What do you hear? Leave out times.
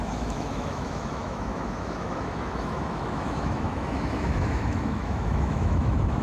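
Tram running on the street tramway.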